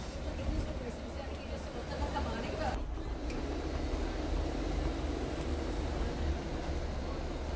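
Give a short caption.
Steady low rumble of a London double-decker bus in motion, heard from inside the passenger deck: engine drone and road noise without a break.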